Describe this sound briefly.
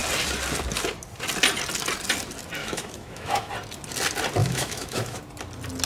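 Irregular clattering, rustling and clinking as flexible aluminium duct and its clamp are handled and fitted to an exhaust blower.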